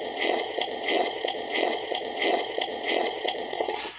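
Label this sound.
drinking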